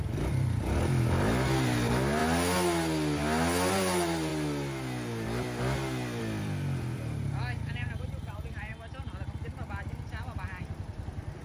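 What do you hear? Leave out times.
Honda Wave 100's small single-cylinder four-stroke engine, fitted with an aftermarket Takegawa CDI and ignition coil, running at idle.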